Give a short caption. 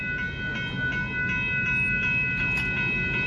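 Railroad crossing bell ringing rapidly and steadily while the crossing gates rise, over a low rumble.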